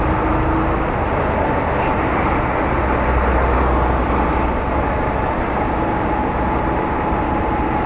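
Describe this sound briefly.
Motorcycle riding along a city street: its engine runs steadily under a constant rumble of road and wind noise, with a thin, steady whine on top.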